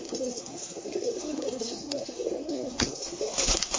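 Domestic pigeons cooing, a continuous run of wavering coos. About three seconds in there is a knock, then a brief flurry of wing flaps as a hand-held pigeon is released.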